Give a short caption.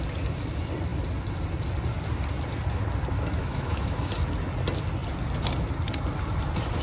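Egg frying in oil in a pan on a wood stove top, a steady crackly sizzle over a low rumble.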